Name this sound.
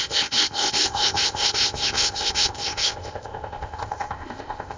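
rasping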